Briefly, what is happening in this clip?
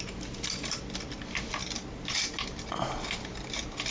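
Small metal clay tools being picked up and handled on a worktable: irregular light clinks and short scrapes.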